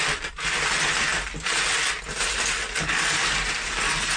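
Loose plastic Lego bricks clattering as two people's hands rake and sift through large plastic tubs full of them, with a couple of brief dips where the sifting pauses.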